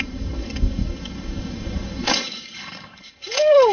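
A single shot from a 12-gauge pump-action shotgun, a sharp crack a little over two seconds in, over low wind rumble. Near the end comes a short pitched sound that rises and then falls.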